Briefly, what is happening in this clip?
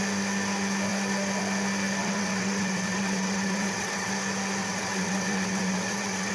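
Panasonic electric blender: a click.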